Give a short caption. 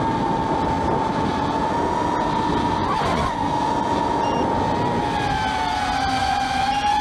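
FPV quadcopter's electric motors and propellers whining steadily, heard through the onboard camera, over a rush of air noise.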